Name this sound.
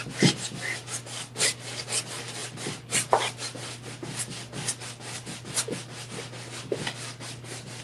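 paintbrush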